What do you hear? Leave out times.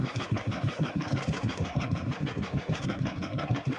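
Outrigger boat's small engine running steadily, with an even, rapid exhaust beat.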